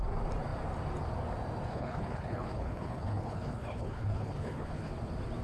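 Steady outdoor background noise, with a brief low thump about a quarter of a second in.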